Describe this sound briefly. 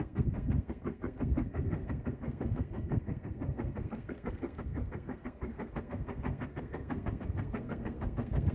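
Saxon VI K narrow-gauge steam locomotive working a train under power.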